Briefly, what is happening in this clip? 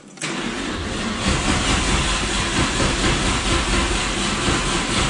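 A few clicks and rattles.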